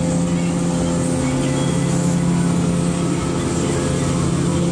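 Twin Mercury 200 hp outboard motors on a Pro-Line 2610 running at steady cruising speed, a constant drone. Wind and rushing water from the hull and wake run under it.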